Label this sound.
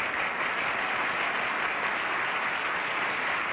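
audience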